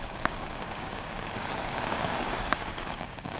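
Heavy rain pouring down steadily, with two sharp taps of nearby drops, one about half a second in and one near three seconds.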